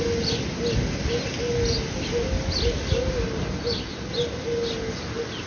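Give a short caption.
Sparrows chirping: short high chirps repeating irregularly, over a steady low background rumble.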